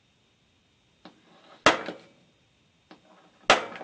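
A hand hole punch driven through a notebook cover into the desk: two sharp knocks, about two seconds apart, one for each hole, each preceded by a faint click and jarring the desk.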